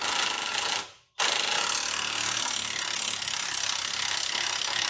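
Cordless impact wrench hammering on a brake bolt at the front wheel hub of a 2013 Subaru WRX. It runs in two bursts: a short one that stops about a second in, then a longer steady run from about one and a half seconds in. The mechanic reckons the bolt was cross-threaded by whoever did the last brake job.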